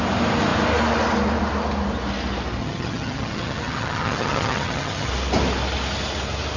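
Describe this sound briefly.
Road traffic: a low engine rumble.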